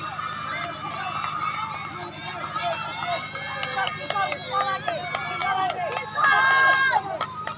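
Spectators' voices calling and cheering at once, overlapping throughout, with one loud drawn-out shout about six seconds in, as runners race past.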